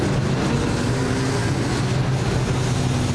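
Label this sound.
race car engine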